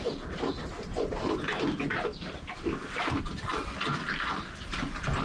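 A pig grunting over and over in short, uneven grunts, several a second.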